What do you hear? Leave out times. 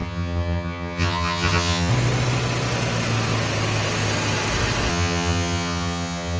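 Jeep Wrangler JK's 3.6-litre Pentastar V6 idling steadily with the hood open, sounding smooth.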